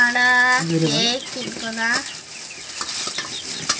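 Three short pitched vocal sounds in the first two seconds: a held level note, a lower brief one, then a rising one. They are followed by light crackles and clicks of a plastic snack packet being handled and tipped over a steel bowl.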